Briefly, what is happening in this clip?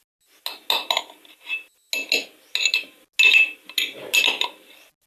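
Electric blender grinding fresh coriander and mint leaves into chutney.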